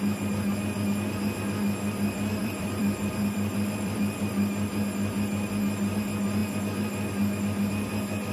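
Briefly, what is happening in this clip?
Electric stand mixer running steadily at speed, its whisk beating egg whites and sugar into a thick zefir (marshmallow) mass; a constant motor hum with a strong low tone.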